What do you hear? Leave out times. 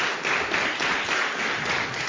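Audience applauding.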